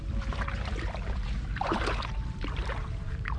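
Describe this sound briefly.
Water splashing and pouring as a woven bamboo basket is scooped through a shallow muddy puddle and lifted, water streaming out through its weave. Irregular splashes.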